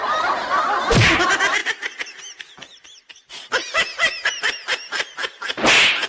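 High-pitched giggling laughter in quick pulses, broken by two short, loud noisy bursts: one about a second in and one near the end.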